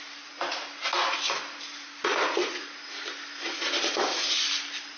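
Cedar steamer basket tiers being handled and stacked on a cloth mat: a series of light wooden knocks and clatters, about seven in all, loudest just after a second in and again near four seconds.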